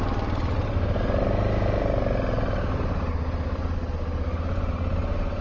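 Adventure motorcycle engine running as the bike pulls away and rides slowly over rough grass. The engine pitch climbs and eases back about one and a half seconds in.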